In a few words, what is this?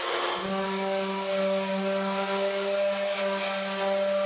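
orbital sander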